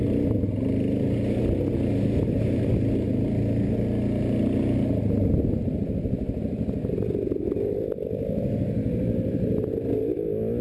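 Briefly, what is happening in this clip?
Off-road enduro dirt bike engine being ridden hard, its revs rising and falling with the throttle.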